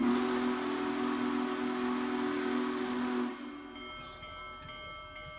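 Union Pacific diesel locomotive's air horn sounding one long chord of about three seconds. A railroad crossing bell rings steadily, about two strokes a second, before and after the blast.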